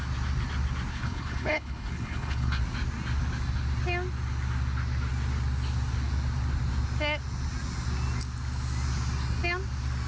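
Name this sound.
woman's voice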